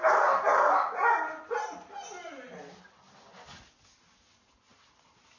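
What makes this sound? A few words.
dog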